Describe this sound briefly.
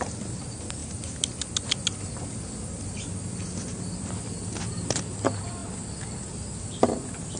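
Steady high-pitched insect chorus, like crickets.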